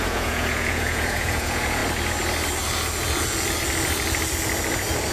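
Hitachi EX15-2 mini excavator's diesel engine running steadily.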